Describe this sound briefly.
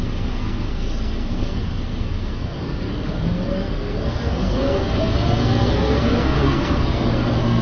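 Interior sound of a 1992 Mercedes-Benz O405 city bus under way: its OM447h diesel engine running.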